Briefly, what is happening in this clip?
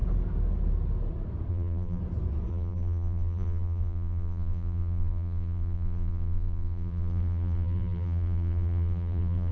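Inside a Scania OmniCity double-decker bus on the move: the Scania N230UD chassis's five-cylinder diesel engine running with a steady low rumble, mixed with interior rattles and a couple of short knocks.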